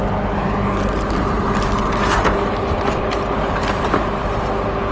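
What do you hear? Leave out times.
An engine running steadily at an unchanging pitch, with scattered sharp clicks and taps over it.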